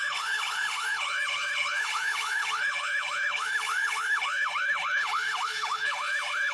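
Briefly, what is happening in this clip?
Scania P410 fire engine sounding its emergency signals.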